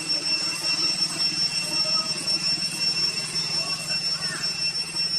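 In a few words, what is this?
insects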